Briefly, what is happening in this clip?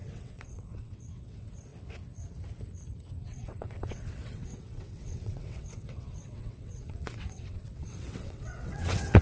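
Rural outdoor ambience.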